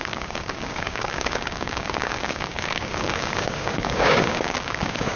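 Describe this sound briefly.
Rain falling.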